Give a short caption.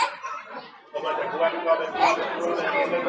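Chatter of several people talking at once, with some laughter.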